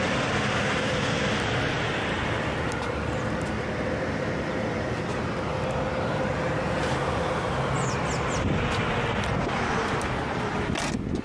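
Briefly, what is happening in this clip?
Door of a 1994 Buick Roadmaster Estate Wagon.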